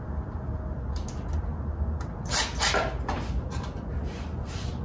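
Scattered short clicks and taps of a screw and a cordless impact drill being handled, with the loudest cluster of clicks about halfway through, over a low steady hum. No drill motor is heard running.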